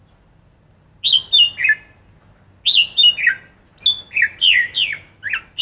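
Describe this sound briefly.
Black-collared starling singing.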